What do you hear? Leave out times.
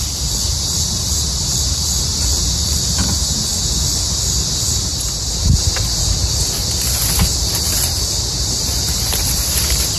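Insects chirring steadily in grass.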